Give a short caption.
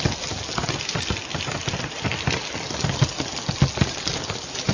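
Steady rain falling, with many separate close drops hitting among the even hiss of the downpour.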